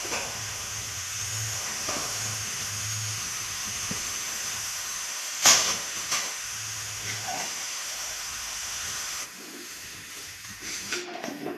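Chopped mustard greens sizzling in a hot kadhai with a steady hiss, and one sharp metal clank about six seconds in. Near the end the hiss drops and a spatula scrapes and clinks against the pan as the greens are stirred.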